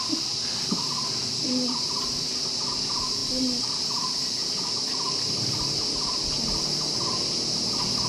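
Steady high-pitched insect drone from the surrounding tropical forest, with a run of short chirps repeating about two or three times a second.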